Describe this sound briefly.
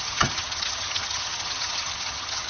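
Noodles and vegetables sizzling in oil in a steel pan while being stirred, with a utensil scraping and knocking against the pan.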